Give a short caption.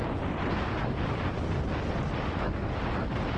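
Wind rushing over the microphone and mountain-bike tyres rumbling on loose dirt and gravel at speed, with frequent short jolts and rattles from the rough trail.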